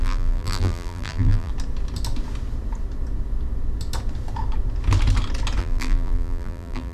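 Irregular clicking of a computer mouse and keyboard as mesh points are selected and dragged, the clicks coming in scattered clusters over a low steady hum.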